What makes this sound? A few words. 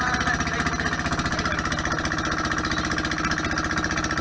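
boat engine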